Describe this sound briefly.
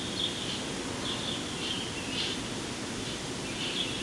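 Small birds chirping in short, irregular calls over a steady hiss.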